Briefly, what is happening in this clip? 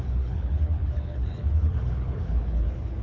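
Ram heavy-duty dually pickup running at low speed as it crawls over and down a ramp obstacle: a steady low rumble, with background chatter.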